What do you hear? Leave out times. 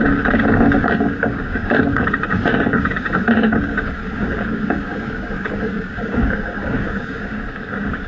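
Water rushing and splashing along the hull of a Mini 6.50 racing sailboat heeled and moving fast under sail, with wind buffeting the microphone.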